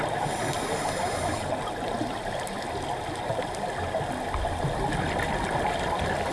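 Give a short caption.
Scuba diver breathing through a regulator underwater: a short hiss on each breath in.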